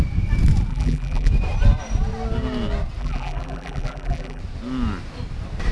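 Closed-mouth "mmm" hums while chewing food, a few short ones sliding in pitch, over a steady low rumble.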